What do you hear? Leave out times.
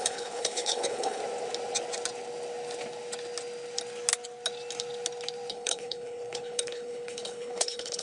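A wooden spoon scrapes and knocks against a stainless skillet and a plate as pieces of braised fish are lifted out of the sauce, in many short irregular clicks.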